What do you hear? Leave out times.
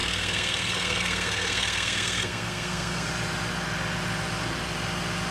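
Dust-collection vacuum blower running with a steady hum; its impeller is out of balance, which makes it noisier.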